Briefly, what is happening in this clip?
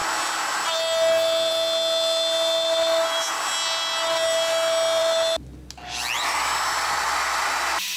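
Compact trim router running at high speed with a steady high whine while its bit cuts into wood, routing out dovetail waste.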